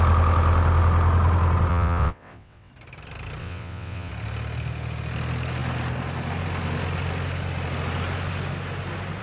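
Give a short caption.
Heavy vehicle engine running in three stretches that cut in and out abruptly.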